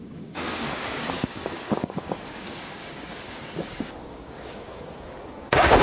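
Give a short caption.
Large 200 mm aerial firework shells going off. A rolling rumble fades, with a few sharp cracks.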